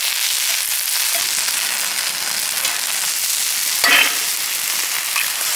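Vegetables frying in a cast-iron skillet over campfire coals, a steady high sizzle. About three and a half seconds in there is a short louder burst as an egg goes into the hot pan.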